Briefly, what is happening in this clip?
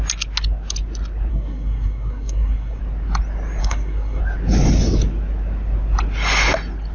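Scattered clicks of a computer mouse and keyboard.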